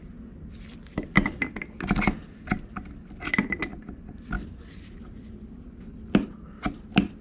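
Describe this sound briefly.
Metal valve parts and seats clinking and scraping against an FMC John Bean R10 pump head as they are worked loose and pulled out by hand. It is a run of light metallic clicks and clinks, some ringing briefly.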